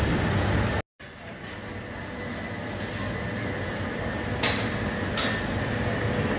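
Steady background hum of a sandwich shop, with a faint high whine running through it and a few light clicks from handling at the counter. The sound drops out for a moment about a second in, then fades back up.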